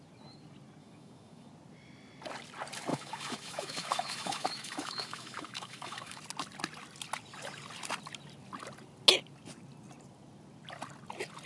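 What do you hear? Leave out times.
A black Labrador wading and pawing in shallow water, splashing and sloshing in two long spells, with one sharp knock.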